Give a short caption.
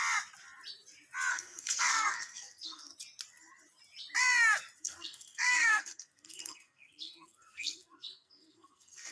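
House crows cawing as a flock feeds: single calls scattered through.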